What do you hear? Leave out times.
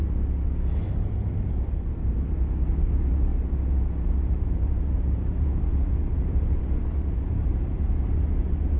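Royal Enfield Continental GT 650's parallel-twin engine running steadily at cruising speed, with wind and road noise over the microphone.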